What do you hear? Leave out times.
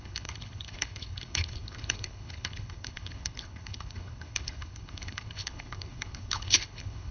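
Light, irregular metal clicks and taps of a long flathead screwdriver worked through the barrel of a Brembo race brake lever, pushing the barrel out.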